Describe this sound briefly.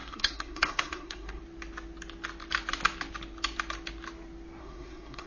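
Computer keyboard typing: clicks of keys in short irregular runs with pauses between them, over a faint steady hum.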